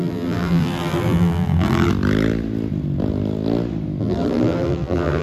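A Kayo K6 250 dirt bike's 250 cc four-stroke engine revving while ridden on a wheelie, its pitch climbing hard about half a second in, then rising and dropping several times in quicker succession.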